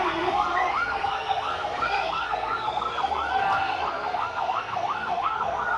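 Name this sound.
ambulance siren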